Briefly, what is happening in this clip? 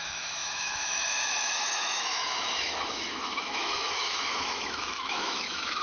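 Electric whine and drivetrain noise of a 1/5-scale RC monster truck's Castle Creations Mamba Monster 2200kv brushless motor, running on one motor of its twin setup. The sound fades as the truck runs off down the lot.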